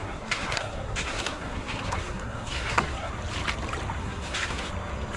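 Footsteps crunching on loose river stones, irregular steps about every half second, over a steady low rumble of wind on the microphone.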